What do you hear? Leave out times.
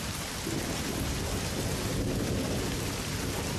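Rain falling, with drops pattering and dripping.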